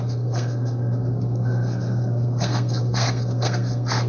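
Fingers turning the ribbed fluid-drag adjustment knob of a Manfrotto 504X fluid video head, giving soft rubbing and a few short scrapes, mostly in the second half. The adjustment is stepless, with no clicks. A steady low hum runs underneath.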